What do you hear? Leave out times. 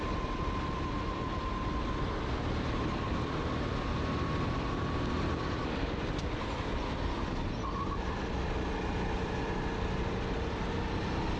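Sodi GT5R rental kart's 270 cc, 9 hp single-cylinder four-stroke engine running hard at racing speed, heard onboard over a dense rushing noise. Its pitch climbs slowly along the straights and drops back a couple of times as the kart slows for corners.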